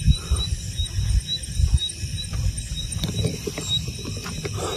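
Footsteps through grass and the rustle and knocks of a handheld phone while walking, over insects chirping in a steady high pulse about three times a second.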